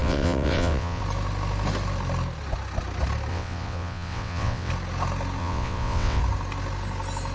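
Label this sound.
engine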